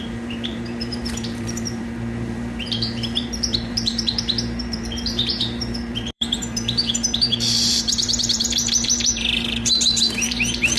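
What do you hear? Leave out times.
European goldfinch singing.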